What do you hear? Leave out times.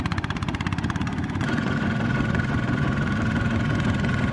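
Kubota single-cylinder diesel engine of a two-wheel walking tractor running steadily under load as it drives through a muddy rice field pulling a trailer.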